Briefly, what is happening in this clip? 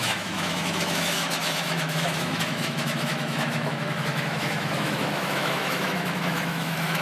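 Lamborghini Gallardo's V10 engine running through a pair of huge cone-shaped exhaust extensions at low speed. Its pitch rises and falls with light throttle.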